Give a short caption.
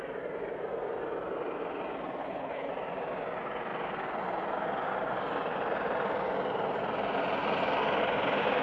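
Two mainline steam locomotives double-heading a heavy train, GWR King class 6024 King Edward I leading and A1 Pacific 60163 Tornado behind, working hard at high speed.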